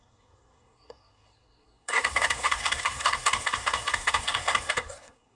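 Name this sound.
motorcycle starter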